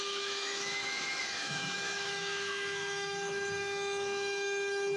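Multi-head ADIL CNC wood router cutting a wooden panel: the spindles hold a steady high whine while the bits' cutting noise slides up and down in pitch as the head moves through the wood over the first few seconds.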